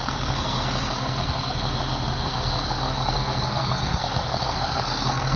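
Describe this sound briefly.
Ford service truck's engine idling steadily while its hydraulic boom crane raises and swings the boom. A thin, steady high whine runs throughout.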